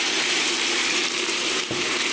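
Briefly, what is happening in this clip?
A ribeye steak sizzling in foaming butter with thyme and garlic in a cast-iron skillet.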